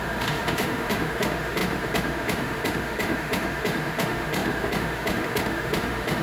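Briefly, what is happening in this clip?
Canon imageCLASS MF733Cdw colour laser printer clicking while it runs its correction cycle. There are two clicks.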